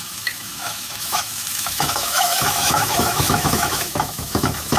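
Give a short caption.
Vegetables sizzling in a hot wok while a metal spoon stirs and tosses them, scraping and clicking against the wok.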